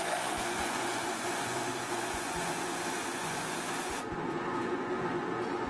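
Jacket form finisher (steam-air mannequin press) blowing steam and air through a suit jacket from the inside, drying out the excess moisture. A loud steady hiss cuts off about four seconds in, leaving the machine's blower running as a lower steady drone.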